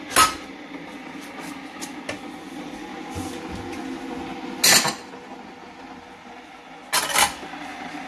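Sharp knocks and clinks of a glass cup being handled and set down on a Philips Senseo coffee machine's drip tray. There are three, the loudest about four and a half seconds in and a double knock near the end, over a faint steady hum.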